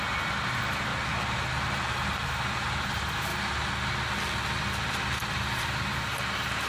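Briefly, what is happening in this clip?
Diesel engine of an RNLI lifeboat launch tractor running steadily as it tows the lifeboat on its trailer across the beach: a low, even drone.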